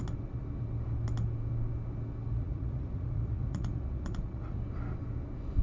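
Computer mouse button clicked about four times, each click a quick double tick, over a steady low hum. A louder low thump comes near the end.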